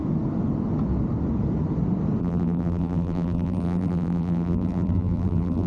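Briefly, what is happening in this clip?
Steady low road noise of a car driving in city traffic.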